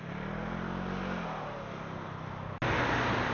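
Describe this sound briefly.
Motorcycles and a three-wheeled roadster passing one after another through a tight bend, their engines rising in pitch as they accelerate out of the curve, with gear changes. The sound breaks off abruptly several times between passes.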